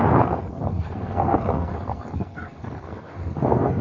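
Gusty wind buffeting the microphone, swelling and fading, strongest at the start and again near the end.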